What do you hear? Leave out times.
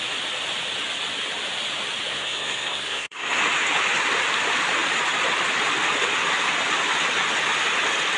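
Small waterfall with a modest flow splashing down a mossy rock face, a steady rush of falling water.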